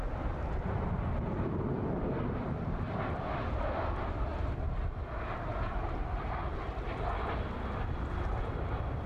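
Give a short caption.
Boeing 737-400 on final approach, its CFM56-3 turbofan engines running at approach power.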